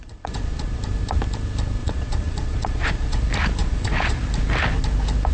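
Rapid, even ticking, several ticks a second, with a few sharper clicks and brief scuffing sounds scattered over it.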